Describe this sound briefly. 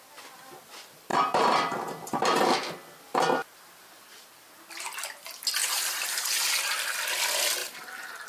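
Whole beetroots dropped into an enamel pot with a few loud clunks.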